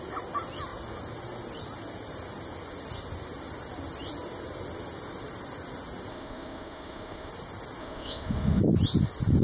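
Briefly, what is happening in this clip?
Steady, high-pitched chirring of crickets in a summer meadow.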